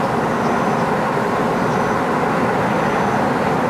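Steady outdoor background noise, like a distant hum of traffic, with faint short high chirps repeating every second or so.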